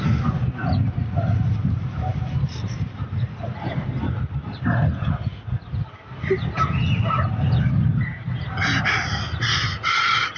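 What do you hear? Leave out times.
Outdoor park ambience: birds chirping repeatedly over a steady low rumble.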